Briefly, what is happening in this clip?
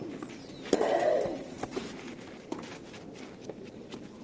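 Low murmur of a tennis crowd with a few sharp knocks of a tennis ball being bounced and struck.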